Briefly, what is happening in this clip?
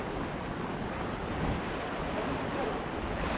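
Sea surf washing steadily around rocks and a wading figure in shallow water, with wind rumbling on the microphone.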